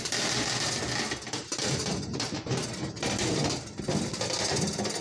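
Thin aluminium evaporator plate scraping and clattering against the plastic freezer liner as it is slid and settled into place, an irregular rough scraping with uneven knocks.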